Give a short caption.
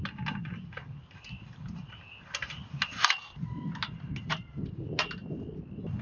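Light metal clicks and knocks of galvanized kennel pipe and pipe fittings being handled and fitted together.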